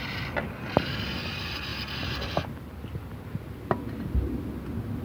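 Aerosol carburetor cleaner sprayed through its straw into a cultivator's carburetor, hissing in two bursts: a short one, then one of about a second and a half. A couple of sharp clicks follow.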